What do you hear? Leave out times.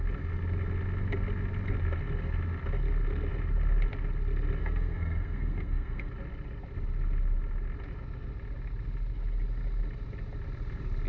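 ATV engine running steadily at trail speed, heard from the riding machine itself, with a few sharp knocks as it jolts over the rough trail.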